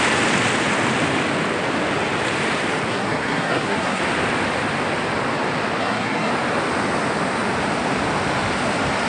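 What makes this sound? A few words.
river water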